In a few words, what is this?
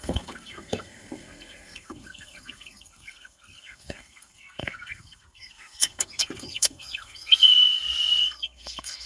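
chick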